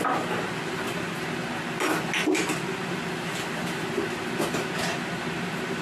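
A few knocks and clinks of kitchenware being handled, the loudest pair about two seconds in, over a low steady hum.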